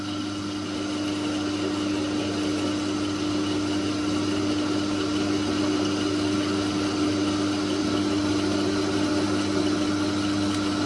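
Myford metalworking lathe running, its electric motor and drive humming with a steady tone while the spindle turns a bolt in the chuck and the tool is wound along it by hand to take a cut; the sound grows slightly louder about half a second in.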